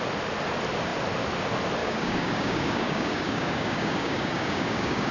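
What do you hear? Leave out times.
Ocean surf breaking on the beach: a steady rush of waves and whitewater that grows a little louder.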